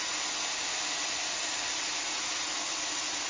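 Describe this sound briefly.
Sawmill saw running steadily, a loud continuous machine noise with a strong high-pitched hiss that does not change.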